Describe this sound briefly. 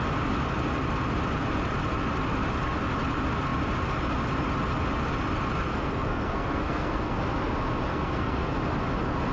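Ship's engine-room machinery running: a loud, steady drone with a constant hum.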